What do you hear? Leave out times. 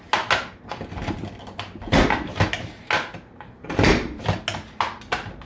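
Plastic clacks and clicks of a Border Maker punch system being worked: the paper guide flipped and snapped into place and the Ancient Key cartridge pressed down through heavy cardstock. Several sharp clacks.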